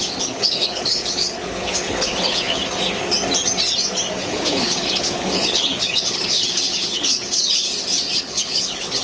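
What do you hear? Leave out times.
A roomful of caged budgerigars chattering and chirping without a break.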